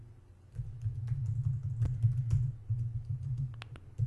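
Typing on a computer keyboard: a run of quick key clicks starting about a second in, over a low steady hum.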